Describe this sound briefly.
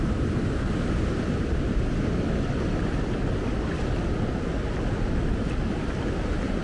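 Small sea waves breaking and washing up a sandy beach: a steady rush of surf.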